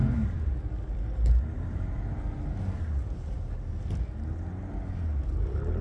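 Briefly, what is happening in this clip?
Pickup truck engine running while driving slowly through deep snow.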